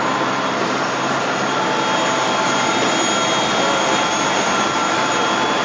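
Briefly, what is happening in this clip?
Steady, loud jet airliner noise on an airport apron: a continuous hissing rush with several steady whining tones over it.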